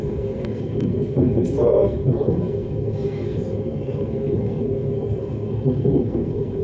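Steady rumble of an ES2G Lastochka electric train running, heard from inside the carriage, with a faint steady whine above it and a few sharp clicks.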